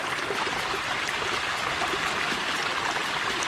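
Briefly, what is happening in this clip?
Shallow stream running over stones right at the microphone: a steady, even rush of moving water.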